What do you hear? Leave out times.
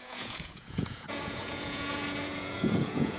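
Electric RC plane motor and propeller running.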